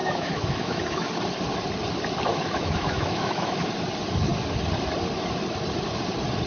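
Steady rush of a stream pouring over a small rocky waterfall into a pool, with faint splashing from a person swimming.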